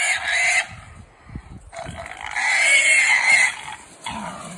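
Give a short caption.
Trapped feral hog squealing.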